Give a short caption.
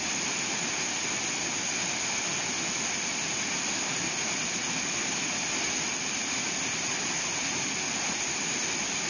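Small waterfall pouring over rocks into a churning plunge pool: a steady, even rush of falling water with a bright hiss.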